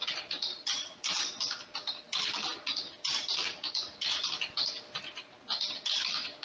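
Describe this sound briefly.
Computer keyboard typing: quick runs of irregular keystrokes broken by short pauses, as values are entered into a table.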